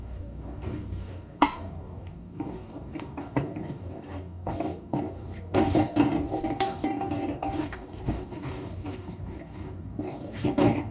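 Spatula scraping and knocking against a metal kadai while stirring milk into a thick masala, with a sharp knock about one and a half seconds in.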